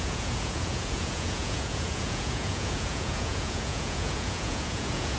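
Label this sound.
waterfall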